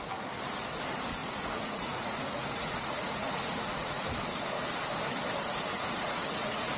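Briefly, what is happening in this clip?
Heavy rain falling steadily on a wet paved courtyard and roofs.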